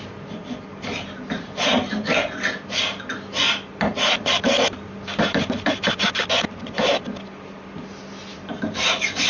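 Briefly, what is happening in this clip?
Metal spokeshave shaving a hardwood handle blank, in runs of quick rasping strokes with short pauses between them.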